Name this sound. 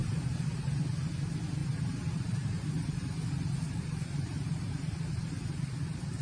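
rumble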